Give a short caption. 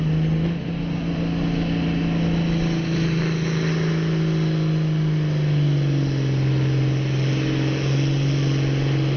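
Turbocharged diesel pro stock pulling tractor engine running at full throttle under load as it drags a weight-transfer sled.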